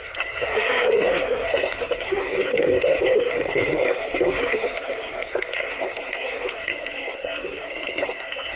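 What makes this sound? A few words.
water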